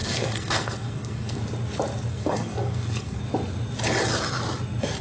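Wooden spatula stirring sticky cooked rice and melting jaggery in a clay pot: faint, irregular squelches and scrapes, over a low steady hum.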